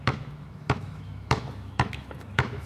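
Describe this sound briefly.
A basketball dribbled on a concrete driveway.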